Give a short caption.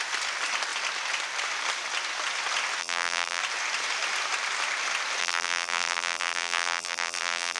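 Audience applauding, a dense, steady clapping that keeps an even level.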